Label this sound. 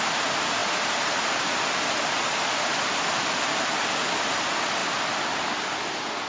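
stream and rain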